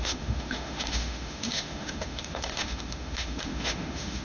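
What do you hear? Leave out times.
Paper being handled and folded by fingers: soft rustling and crinkling of paper strips and petals, broken by many small sharp crackles and clicks as the paper is creased.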